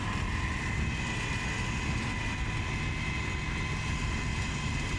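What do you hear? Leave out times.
22 hp Predator V-twin engine on a Mud-Skipper surface-drive mud motor, running steadily under load as the boat moves across the water.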